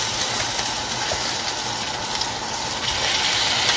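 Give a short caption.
Raw chicken wings sizzling as they are laid into a hot stainless steel frying pan.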